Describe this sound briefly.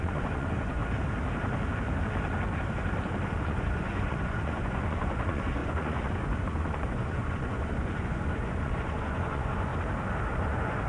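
CH-47 Chinook tandem-rotor helicopter flying close by: a steady, heavy rotor and engine noise with a thin, high turbine whine over it.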